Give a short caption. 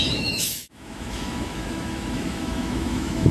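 Irish Rail 8100-class DART electric train running along the platform: wheels rumble on the rails.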